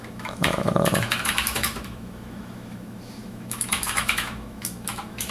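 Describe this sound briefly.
Computer keyboard typing in short bursts with pauses between, over a faint steady hum.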